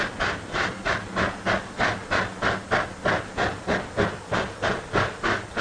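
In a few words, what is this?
steam locomotive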